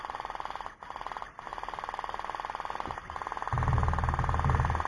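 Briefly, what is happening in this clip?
Gel blaster fired on full auto.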